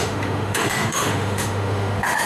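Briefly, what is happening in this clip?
Metal kitchen utensils and a small stainless-steel saucepan clinking and knocking in irregular strokes, over a steady low hum.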